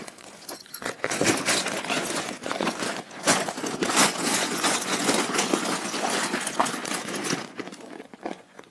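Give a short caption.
A bag of small charms being shaken.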